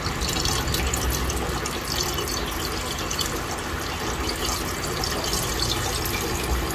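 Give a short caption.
Water poured from a plastic container into a glass fish bowl, landing on gravel and plants.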